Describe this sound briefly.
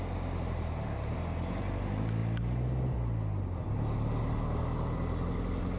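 A jeepney's diesel engine running just ahead in traffic.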